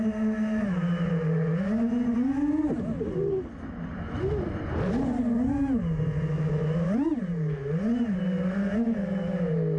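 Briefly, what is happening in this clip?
FPV freestyle quadcopter's four 2400KV brushless motors whining as heard from the onboard camera. The pitch rises and falls with every throttle change.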